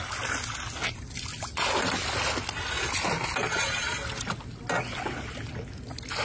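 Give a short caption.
Catfish thrashing in a landing net at the water's edge: irregular splashing and water sloshing, with a few sharp knocks.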